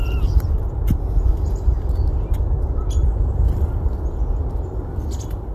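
Outdoor winter ambience: a steady low rumble on the microphone, a scatter of sharp little clicks, and a few faint high chirps from black-capped chickadees. It fades out near the end.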